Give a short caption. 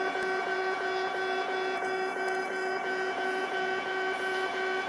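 Japanese railway level-crossing alarm ringing steadily in rapid repeated strokes, with the approaching Kintetsu 'Kagirohi' charter train running beneath it.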